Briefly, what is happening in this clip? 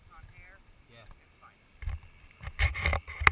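Gusts of wind buffeting the head-camera microphone, mixed with rustling and handling noise as the nylon parachute canopy is gathered up off the grass.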